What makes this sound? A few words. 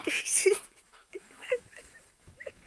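dog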